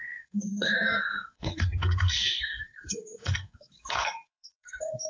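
Computer keyboard and mouse clicks: several sharp separate clicks, with some soft rustling between them.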